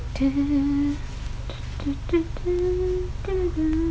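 A young woman humming a tune softly with her mouth closed: a string of held notes that step up and down in pitch, the longest lasting most of a second.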